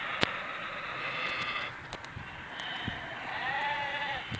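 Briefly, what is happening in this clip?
Flock of sheep bleating, several calls overlapping one after another from different animals, with a few sharp clicks.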